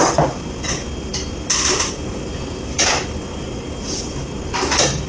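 Scattered clinks and knocks of metal plates, pots and serving utensils as food is dished out, about half a dozen short strikes, over a steady low hum.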